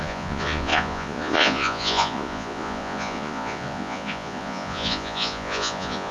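A few faint, scattered clicks and taps over quiet room tone, the sharpest about one and a half seconds in.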